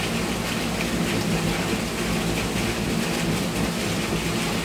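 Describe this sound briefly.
Steady rain falling during a thunderstorm, an even rushing hiss with no change in level.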